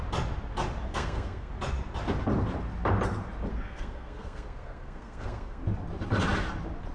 St.Joseph church, Esch-sur-Alzette, Luxemburg - construction work
construction work opposite of St.Joseph church, Esch-sur-Alzette
(Sony PCM D50, Primo EM272)